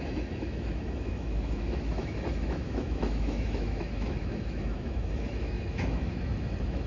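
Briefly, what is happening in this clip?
Freight cars rolling past close by: a steady, loud rumble of steel wheels on the rails, with constant fine rattling and knocking from the cars.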